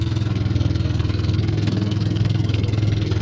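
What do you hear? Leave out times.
Engine of a motorized wooden outrigger boat running steadily under way, a constant low hum, with water rushing and splashing along the hull.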